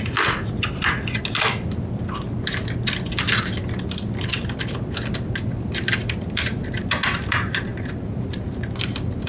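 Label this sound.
plastic connector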